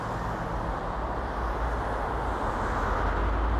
Grunewald, Berlin, Germany - Directly above the motorway traffic
On the footbridge above the motorway. Traffic is very busy. It is Sunday so all cars, no trucks.